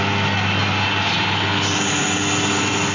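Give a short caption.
Rotary photopolymer plate washout machine running, its motor-driven drum turning with a steady electric hum.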